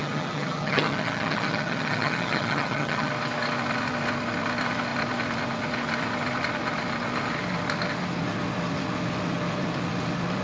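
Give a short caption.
Metal lathe running under power feed while a single-point tool cuts a square thread in a metal bar: a steady motor and gear drone.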